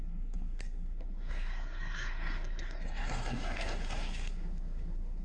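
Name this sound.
fish splashing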